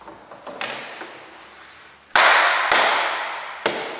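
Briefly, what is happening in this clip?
Rubber door seal being pressed and tapped back onto the door frame of a VW Golf Mk5: light clicks.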